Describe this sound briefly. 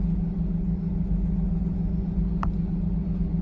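Steady cabin hum of an Airbus A320neo taxiing, its engines at low power, heard from inside the cabin by the wing, with a low droning tone throughout.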